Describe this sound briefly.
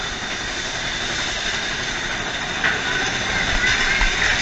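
Mine-train roller coaster cars rolling through a tunnel.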